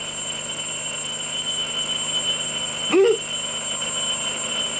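Steady tape hiss with a faint high whine. About three seconds in, a man gives a short wordless vocal sound as he wakes and sits up in bed.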